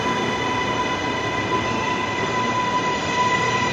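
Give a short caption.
R143 subway train accelerating out of the station.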